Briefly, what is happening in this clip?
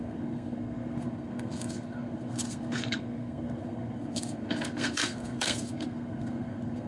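Small pieces of fire glass clinking and clicking as they are picked from a pile and tapped into wet epoxy on a wooden board: scattered light clicks.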